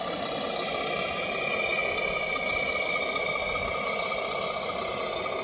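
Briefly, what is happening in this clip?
Tamiya RC Mercedes-Benz Actros truck driving steadily, its engine sound running throughout and slowly rising and falling in pitch.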